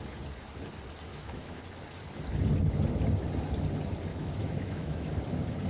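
Waves washing onto a shore: a steady rushing hiss over a low rumble that grows louder about two and a half seconds in.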